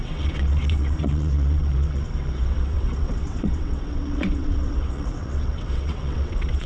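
Wooden beehive roof being handled and lifted off: a few sharp clicks and knocks of wood against wood, over a steady low rumble and a low hum.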